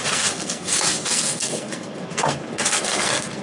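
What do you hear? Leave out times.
Unpacking a cardboard shipping box by hand: plastic garment bags crinkling and cardboard flaps and shoe boxes scraping and knocking, in irregular rustles and sharp clicks.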